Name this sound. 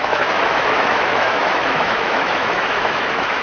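audience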